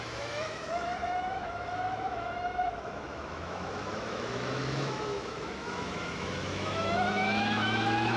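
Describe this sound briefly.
Ferrari Formula One car's V10 engine at high revs, its high-pitched note climbing, falling away and climbing again as the car accelerates and slows around the circuit.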